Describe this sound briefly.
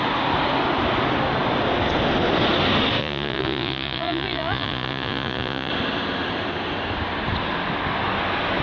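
Steady rushing street noise outdoors that swells and fades slowly.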